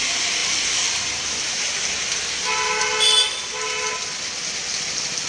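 Steady hiss of rain on a wet street, with a vehicle horn honking twice about three seconds in, the first honk longer than the second.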